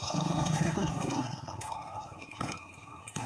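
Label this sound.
motorcycle engine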